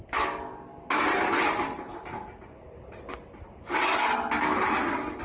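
Two round metal shields scraping and clanking against each other in three bouts, each leaving a brief metallic ring.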